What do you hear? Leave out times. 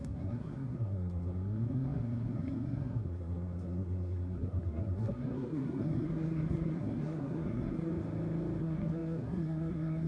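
Jet boat engine running.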